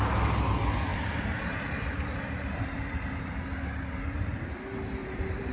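A passing vehicle's rumbling road noise, loudest at the start and fading, with a faint steady hum that rises to a higher note near the end.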